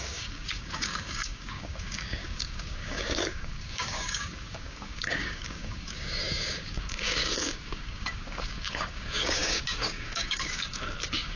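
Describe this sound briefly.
People eating noodles: utensils clinking and scraping on dishes, with chewing, in a run of irregular sharp clicks.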